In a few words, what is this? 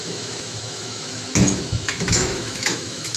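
knocks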